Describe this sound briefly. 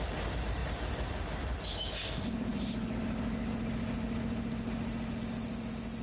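Norfolk Southern diesel freight locomotives pass close by with a heavy engine rumble.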